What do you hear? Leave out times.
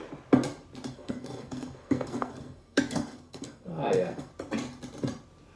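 A glass being handled on a table: a series of short clinks and knocks as its rim is wetted with lime and pressed upside down into chili-lime seasoning.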